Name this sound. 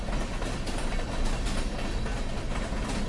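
train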